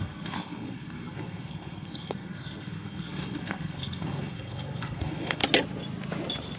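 A cow being milked by hand, with streams of milk squirting into a steel pail. Two pairs of short falling whistles sound at the start and again about one and a half seconds in, and a few sharp clicks come about five and a half seconds in.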